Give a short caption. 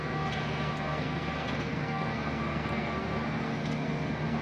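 Heavy multi-axle bridge girder transporter running as it creeps along under its load.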